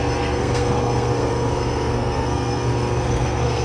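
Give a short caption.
Steady hum inside an airport express train carriage, a constant low drone with several steady higher tones.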